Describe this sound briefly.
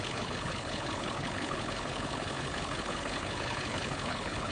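2001 International 3800 school bus's diesel engine idling steadily.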